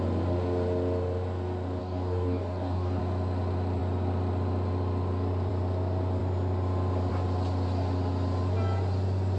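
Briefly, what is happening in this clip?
Hydraulic excavator's diesel engine running steadily, heard from inside the operator's cab, as the hydraulics work the boom to lift a concrete bucket.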